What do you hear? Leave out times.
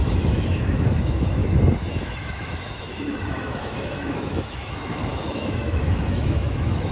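Florida East Coast Railway intermodal freight cars rolling past close by: a steady rumble of steel wheels on the rails.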